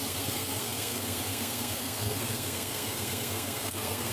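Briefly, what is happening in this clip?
Chicken pieces frying in oil in a wok, a steady hiss of sizzling, over a steady whirring hum of a fan.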